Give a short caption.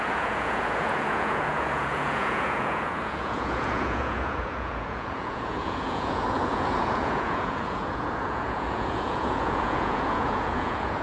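Steady noise of city road traffic, cars passing by, rising and falling gently in level.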